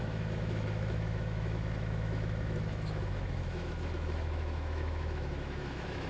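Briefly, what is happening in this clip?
A vehicle engine idling steadily close by.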